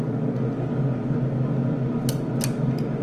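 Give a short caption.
Sharp plastic clicks from a small toy car launcher being worked: a couple of faint ones early.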